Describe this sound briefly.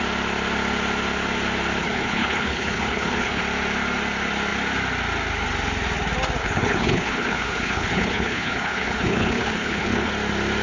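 Mini tractor's engine running under load as it drives through deep mud and water.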